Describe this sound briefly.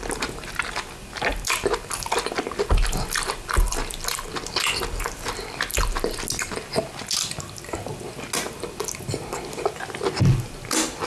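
Close-miked chewing of egusi soup and rice: a steady run of sharp, wet mouth clicks.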